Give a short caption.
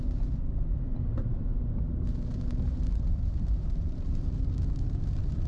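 A car driving on a wet highway in heavy rain, heard from inside: a steady low road rumble with tyres hissing through water.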